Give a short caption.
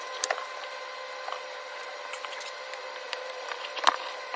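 Painter's tape being handled and pressed onto a car's tailgate: faint crinkles and a few sharp little clicks.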